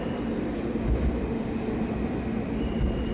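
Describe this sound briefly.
R160 subway car running along the track, heard from inside: a steady rumble of wheels on rail with a couple of low thumps and a faint steady high whine.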